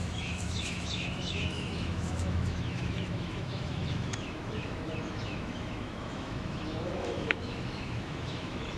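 Small birds chirping over and over, short high calls, over a low steady hum that fades about halfway through; a single sharp click about seven and a half seconds in.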